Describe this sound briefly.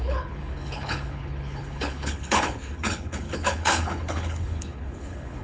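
Scattered small clicks and knocks of yellow cherries being pitted by hand with a bent wire pin over a wooden bowl, pits and stems dropping into the bowl.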